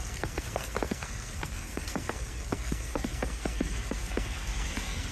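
Boots crunching through fresh snow as two people walk, a quick, uneven run of crisp crunches, about three or four a second.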